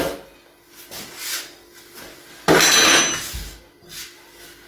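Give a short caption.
Kitchen clatter as a worktop is cleared: a string of separate knocks and bumps of dishes and cupboard doors or drawers.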